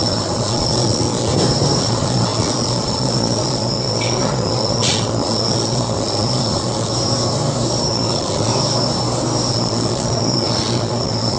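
A cricket chirping in short, evenly repeating high pulses over a low steady hum, with a single click about four and a half seconds in.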